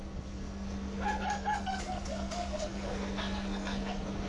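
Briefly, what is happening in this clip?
Steady low drone of a ship's engines and machinery, with water splashing in the pool and voices calling out a few times.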